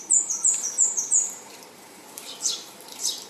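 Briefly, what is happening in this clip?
Eurasian tree sparrows bathing in a shallow dish of water: wings fluttering and water splashing.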